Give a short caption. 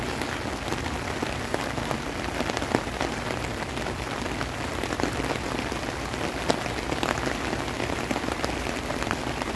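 Heavy rain falling steadily as a dense, even hiss, with many sharp ticks from nearby drops hitting hard surfaces.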